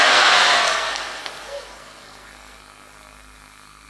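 Audience applause that fades out over about two seconds, leaving a faint steady hum.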